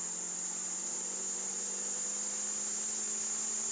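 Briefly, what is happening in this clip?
Toyota MR2 Spyder's four-cylinder engine heard from inside the cabin on track, with a steady high whine over it. The engine pulls.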